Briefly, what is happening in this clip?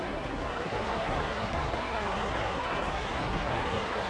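Steady rush of a mountain river's flowing water.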